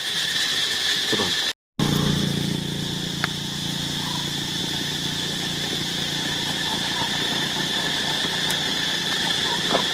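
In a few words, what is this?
insects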